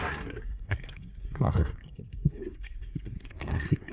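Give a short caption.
Water sloshing, gurgling and bubbling around an underwater camera as a freediver moves through the sea.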